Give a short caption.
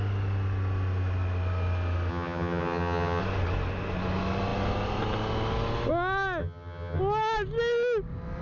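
Motorcycle engine under way.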